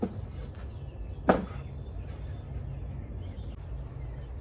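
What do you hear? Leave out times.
Wooden beehive boxes being shifted on their base, giving a few wooden knocks.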